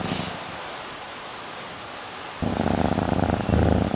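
Domestic cat purring while held. The purr fades out about half a second in and starts up again a little after two and a half seconds.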